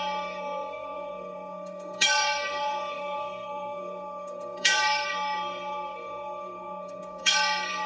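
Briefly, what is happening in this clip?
Grandfather clock bell striking the hour.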